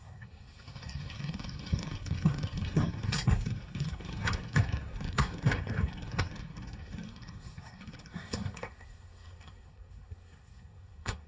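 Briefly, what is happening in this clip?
Pasta machine rolling out sheets of chebakia dough.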